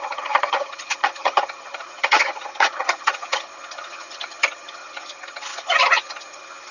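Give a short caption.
Uncapping tool scraping wax cappings off a frame of honeycomb.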